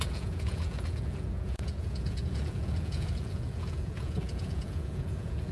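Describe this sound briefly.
Car driving on a gravel dirt road, heard from inside the cabin: a steady low rumble of tyres and engine, with scattered light clicks and rattles.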